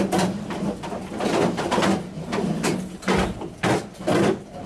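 A run of sharp knocks and thumps, several in quick succession. The loudest come a little past the middle, one with a deep thud. A steady low hum runs underneath.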